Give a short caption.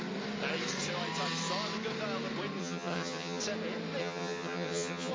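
Engines of several banger racing cars running and revving as they race round the oval, their pitch rising and falling as they lap.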